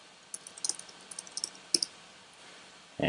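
Computer keyboard keys and mouse clicks: a scattered handful of light, irregular clicks over about a second and a half, as text is typed into a web form and a button is clicked.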